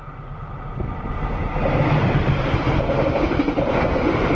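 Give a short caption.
A train passes close by on the adjacent track while the recording train stands at the station.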